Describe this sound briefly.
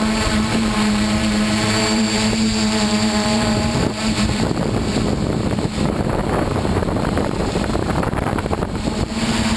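A hexacopter's electric motors and propellers running in flight, heard close up from the camera mounted on it: a steady hum with several tones over a rushing noise, the tones shifting in pitch as the throttle changes.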